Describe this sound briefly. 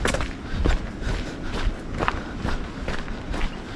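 Footsteps crunching on a gravelly dirt trail, at a steady walking pace.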